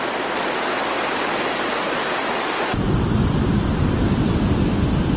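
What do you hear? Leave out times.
Steady roar of a waterfall in flood, high water from heavy rain pouring over the falls.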